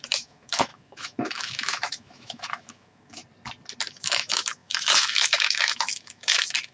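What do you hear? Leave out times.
Foil-wrapped football trading-card packs being torn open and handled: bursts of crinkling and tearing wrapper mixed with many sharp clicks and snaps of cards and packs.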